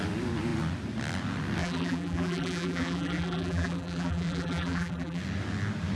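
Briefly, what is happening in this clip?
Motocross bikes racing on a dirt track, their engines revving up and down in pitch as they accelerate and back off through the turns.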